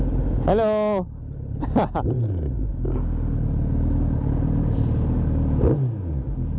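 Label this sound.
motorcycle engine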